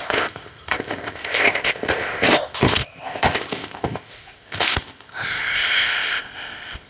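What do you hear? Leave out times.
Things being handled on a workbench and near the camera: a string of irregular clicks and knocks.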